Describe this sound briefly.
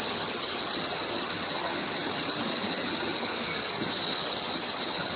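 Steady chorus of crickets: a continuous, even, high-pitched trill.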